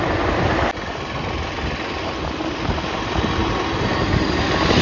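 Wind and road noise from a moving vehicle, a steady rushing that dips briefly about a second in and cuts off suddenly near the end.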